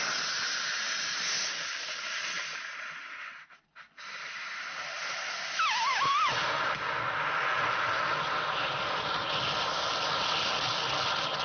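Instant Pot pressure cooker's steam release valve venting a jet of hissing steam through a paper towel, a quick release of pressure after the cook cycle. The hiss cuts out briefly about three and a half seconds in, then resumes.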